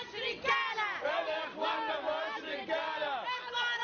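Women shouting loudly and angrily in a crowd, several high-pitched raised voices overlapping without a break.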